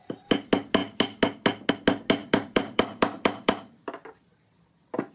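Small hammer striking a joint between two tree branches: a quick even run of about fifteen sharp blows, around four a second, followed by two single knocks.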